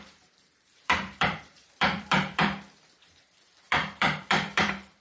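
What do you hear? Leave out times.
Mallet driving a carving chisel into a slab of jackfruit wood.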